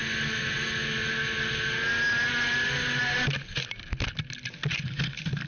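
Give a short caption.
Snowmobile engine running at speed with a steady high whine that rises slightly.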